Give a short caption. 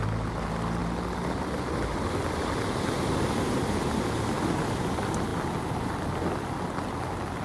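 Heavy rain and floodwater as a steady hiss.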